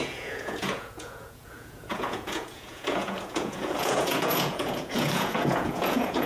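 Heavy NiMH battery pack knocking and scraping against the scooter frame as it is heaved up and out, with a chain rattling; the handling noise grows busier about halfway through, when the pack comes free.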